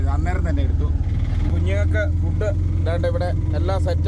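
Auto-rickshaw engine running while the vehicle is under way, a low steady rumble with an even beat that changes about a second in, heard from inside the passenger cab with voices over it.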